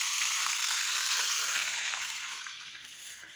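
Water gushing from an open blue plastic irrigation pipe onto garden soil: a steady rushing splash that fades away over the last two seconds.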